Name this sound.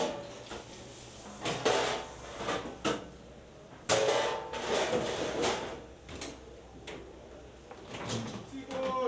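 dishes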